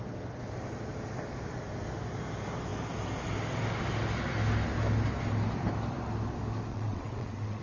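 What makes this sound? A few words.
vehicle engine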